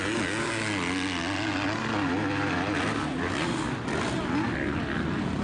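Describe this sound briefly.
Several motocross bikes racing, their engines revving up and down as they accelerate.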